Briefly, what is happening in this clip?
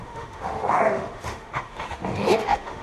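Several dogs milling close around the camera, making short snuffling and whining noises.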